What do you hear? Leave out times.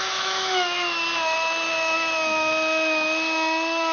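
Electric drill spinning a bit that cuts an eye socket into green wood, a steady motor whine.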